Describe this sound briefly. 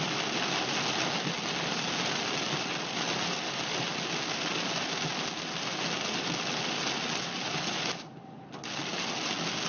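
Heavy, loud rain hitting a car's windshield and roof, heard from inside the car as a dense steady hiss.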